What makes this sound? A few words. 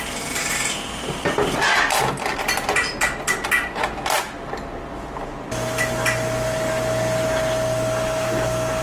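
butane torch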